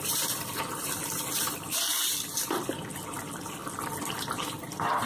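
Chicken curry boiling in a nonstick kadai while a spoon stirs in the salt, giving a wet bubbling and sloshing. It has a louder scrape about two seconds in, a light knock shortly after, and another stir near the end.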